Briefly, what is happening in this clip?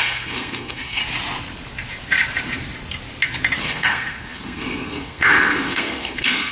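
Small metal parts of a 1980 Suzuki RM125's clutch release arm being worked by hand: irregular metallic clicks and clinks with short scrapes, as the arm and its return spring are fitted and adjusted.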